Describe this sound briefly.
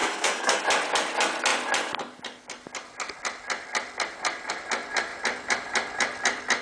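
Silicon STA high-speed punching press stamping teeth into a steel band saw blade strip.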